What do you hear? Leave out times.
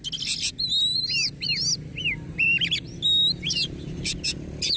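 Oriental magpie-robin (kacer) singing vigorously in one continuous run of sharp whistles, rapid clicks and quick up-and-down glides, without a pause.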